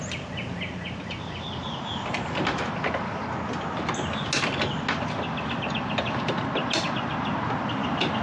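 Metal clinks and clicks of hand tools working at the bottom of a go-kart's steering shaft, where a washer and nut are being fitted below a new steering bushing. A handful of sharp clinks stand out, with rows of fast, light ticks between them.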